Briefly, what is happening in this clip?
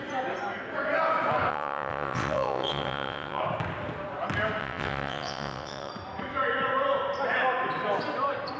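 Basketball being dribbled and bouncing on a gym floor during play, with repeated short impacts, under indistinct shouting and talk from the players that echoes around the gymnasium.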